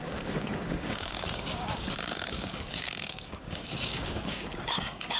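Airsoft electric guns firing three short full-auto bursts, each about half a second long and about a second apart, the gearbox rattling through each burst. Near the end come two sharp loud cracks in quick succession.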